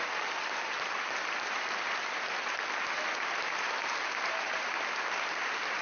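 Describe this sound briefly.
Theatre audience applauding, with a few voices calling out over the clapping.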